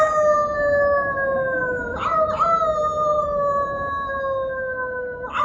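Wolf howling: one long, drawn-out howl that slowly falls in pitch, lifting again briefly twice as it carries on.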